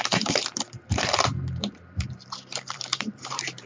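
Foil wrapper of a trading-card pack crinkling and crackling as it is torn open and the cards are slid out. The crackling is dense for the first two seconds, then lighter and scattered.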